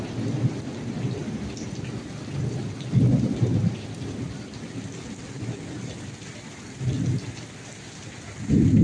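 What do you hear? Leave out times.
Heavy rain hissing steadily on pavement and a parked van.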